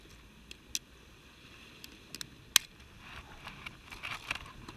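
A plastic tackle box snapping shut with a few sharp clicks, then small handling noises as a soft lure is fitted, over a steady low rumble of sea waves against the rocks.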